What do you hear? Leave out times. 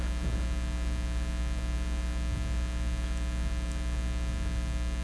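Steady electrical mains hum with a stack of evenly spaced overtones, low in level.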